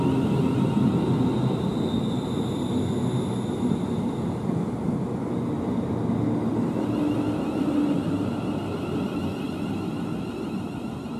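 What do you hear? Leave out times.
A train running on the line.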